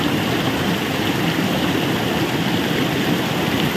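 Shallow stream rushing steadily over rocks and down a small cascade.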